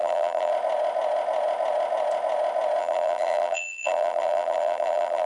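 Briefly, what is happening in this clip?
Huina FM 1580 RC excavator's sound module playing a steady, buzzing simulated engine drone through its small speaker.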